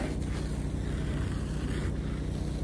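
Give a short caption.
A John Deere tractor's diesel engine left running at a steady idle.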